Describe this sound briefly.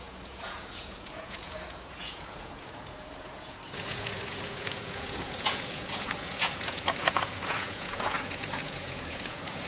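Whole carp sizzling on an oiled grill over hot charcoal, a fine crackle with scattered pops.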